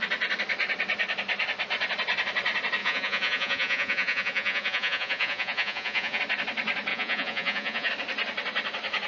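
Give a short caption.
Steam-locomotive chuffing from a Bachmann Double Fairlie model's DCC sound decoder.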